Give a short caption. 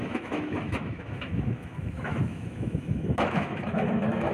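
Sany crawler excavator working rock: its diesel engine and hydraulics run steadily under load while the steel bucket scrapes and digs into broken stone.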